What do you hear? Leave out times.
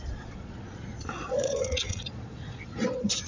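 Light rustling and scraping as a duck vine and its root ball are handled and settled into a terracotta pot: a few short, scattered rustles and clicks.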